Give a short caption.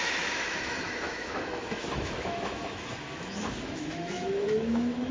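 Keisei 3400-series electric train pulling away from a station, heard from inside the carriage.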